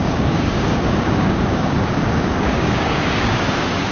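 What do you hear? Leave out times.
Ocean surf washing up a sandy beach: a rushing hiss that swells and fades.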